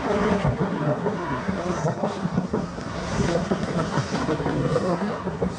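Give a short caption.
Irish Rail 8100 class DART electric multiple unit, two units coupled, approaching and running past close by: the running noise grows louder as it nears.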